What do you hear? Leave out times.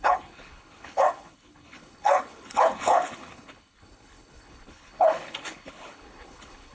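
A dog barking in short, sharp barks, about a dozen of them spread unevenly, some in quick runs of two or three, with a few dull knocks among them.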